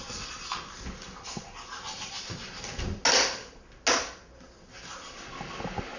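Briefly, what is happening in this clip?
Teeth being brushed with a toothbrush: an irregular scratchy scrubbing.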